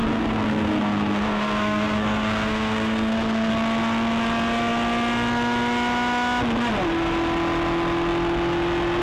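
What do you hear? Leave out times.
Promocional 850 race car's small Fiat four-cylinder engine heard from on board, running loud.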